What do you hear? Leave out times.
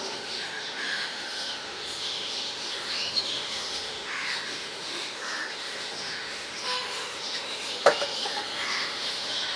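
Small birds chirping and calling continuously outdoors.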